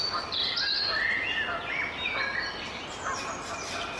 Soundscapes > Nature
Chestnut Wood Dawn Chorus
Dawn chorus recorded on 25/04/2025. Time represented is from about 05:10 to 06:40, with sunrise being 05:51 on this day (all times BST). The recording has been edited to remove the worst of the aircraft and road noise. It is, therefore, shorter than the times above would suggest. Creaking of trees as they move in the breeze can be heard as well as many birds. The footsteps that can be heard, particularly at the end are not me as I wasn't there! These may be muntjac, which do occur in the area. The location is an area of woodland in a nature reserve operated by Essex Wildlife Trust that is adjacent to Hanningfield reservoir, Essex, UK.
bird, birds, birdsong, dawn, dawn-chorus, field-recording, morning, nature, reservoir, spring, woodland